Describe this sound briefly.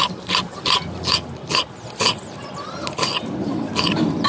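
Knife chopping on a cutting board.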